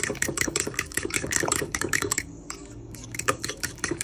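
Metal fork beating raw eggs in a ceramic bowl: quick, rapid clicks of the fork against the bowl, with a short pause about halfway through.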